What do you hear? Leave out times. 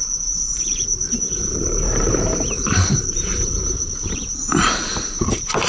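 Scattered knocks and rustles of gear being handled aboard a plastic fishing kayak.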